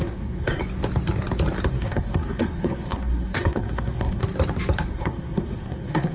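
Wire whisk stirring dry pancake flour mix in a bowl, its wires clicking and tapping against the bowl in quick, irregular strokes.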